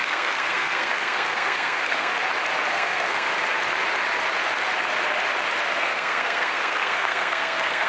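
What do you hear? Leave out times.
Large audience applauding: dense, steady clapping that keeps an even level throughout.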